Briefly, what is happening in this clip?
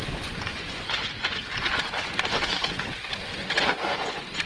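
Trek mountain bike descending a forest trail: tyres rolling over dirt and leaves, with frequent short rattles and knocks from the bike as it goes over bumps.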